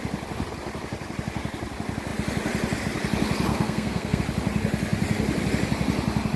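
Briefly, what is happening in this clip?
Small engine of a round basket boat (coracle) running steadily as it motors through the surf, with waves washing behind it.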